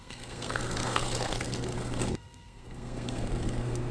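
Spatula stirring thick, wet carrot cake batter with grated carrot and pineapple in a stainless steel bowl: quiet wet squishing in two stretches, the first about two seconds long, the second starting a little before three seconds in.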